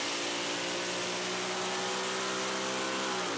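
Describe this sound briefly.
High-horsepower street car engine at full throttle in a roll race.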